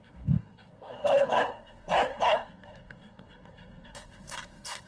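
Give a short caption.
A dog panting fast and evenly.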